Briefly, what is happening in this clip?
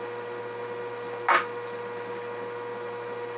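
A steady electrical hum.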